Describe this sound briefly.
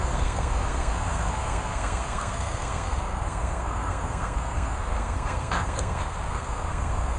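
Garden hose jet spraying water across a lawn, a steady hiss, with wind rumbling on the microphone. Short faint chirps and a few sharp clicks are scattered through it.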